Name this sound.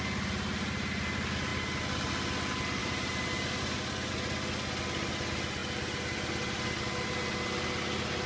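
tractor engine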